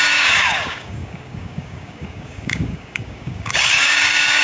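14.4-volt cordless drill motor run in short trigger pulls: it whines steadily, then winds down with falling pitch about a second in. There is a single click a couple of seconds later, and the motor starts up again near the end.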